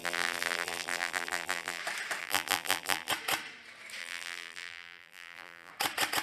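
Airsoft rifle firing two quick, uneven strings of shots, each lasting about a second, the first about two seconds in and the second about five and a half seconds in, with one more shot near the end.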